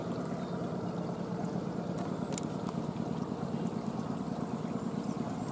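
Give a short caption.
Outboard motor of a small inflatable boat running steadily underway, an even hum with no change in speed.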